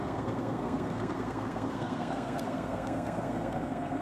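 Engine of a homemade rice combine harvester running steadily as the machine crosses the flooded field.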